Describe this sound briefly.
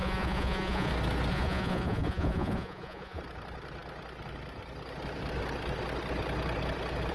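MAN truck's diesel engine idling steadily.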